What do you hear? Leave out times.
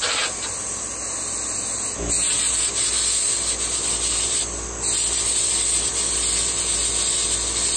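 Handheld plasma cutter hissing steadily as it cuts a door opening through the steel wall of a grill chamber, with a low hum underneath that shifts a few times.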